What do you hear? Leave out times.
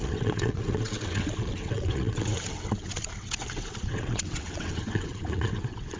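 A hooked black bass splashing at the surface just below a concrete bank as it is played in, over steady low rumbling noise with many small clicks and splashes.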